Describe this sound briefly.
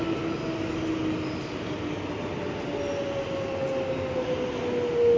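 New York City subway car running, heard from inside.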